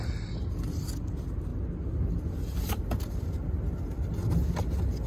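Steady low rumble with a few light clicks and rustles of cardboard as a box of live white mice is opened by hand.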